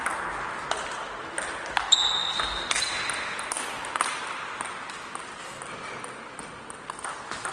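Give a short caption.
Many sharp clicks and taps at irregular intervals over steady background noise, with a couple of brief high tones.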